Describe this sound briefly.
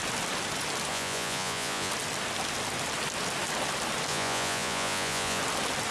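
Steady rushing hiss with a fine patter through it, of the kind rain makes.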